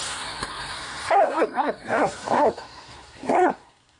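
A lit Black Cat smoke ball hissing and sparking, the hiss fading out about one and a half seconds in; then a dog barks five times, four in quick succession and one more a second later.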